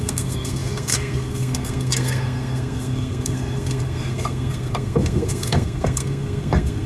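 Scattered light metallic clicks and rattles of a steel tape measure being pulled out and held against a trailer hitch ball mount to measure its height, over a steady low hum.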